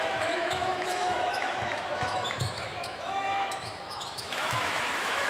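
Gym sound of a basketball game: a ball bouncing on the hardwood court in scattered knocks, under indistinct voices of players and spectators.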